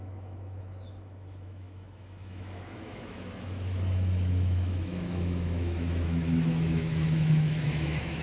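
Airplane flying past, its engine drone building from about two and a half seconds in to its loudest near the end, the pitch dropping slightly as it goes by.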